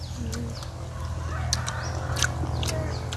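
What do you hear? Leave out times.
Scattered short bird chirps, each a quick downward sweep, over a steady low hum.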